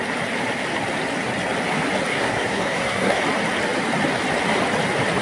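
River water rushing steadily, growing slightly louder over the few seconds.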